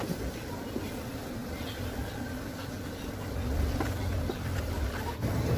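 A low rumble that grows louder about halfway through, with a few faint knocks from the wooden hive box and its top bars being handled.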